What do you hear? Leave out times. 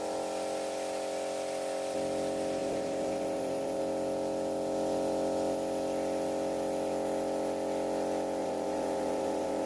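Mini HVLP spray gun spraying: a steady rush of compressed air and atomised liquid from the nozzle, over a steady mechanical hum made of several held tones.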